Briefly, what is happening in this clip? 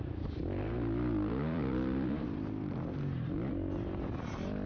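A 450cc four-stroke motocross bike engine under riding load, revving up and dropping back several times as the throttle is rolled on and off.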